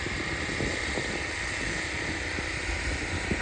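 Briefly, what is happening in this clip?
Distant diesel locomotives' engines running with a steady low rumble.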